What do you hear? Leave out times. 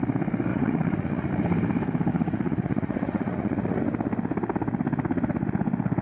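Military helicopter's rotor and engine running steadily and loud, a continuous rush with a hum of several low steady tones underneath.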